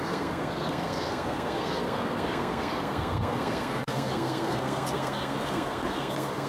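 Steady outdoor background noise with faint bird chirps scattered through it, and one brief low thump about three seconds in.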